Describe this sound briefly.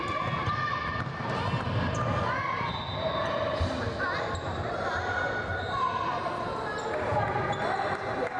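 Basketball bouncing on a hardwood gym floor, with voices calling out and echoing in the large hall.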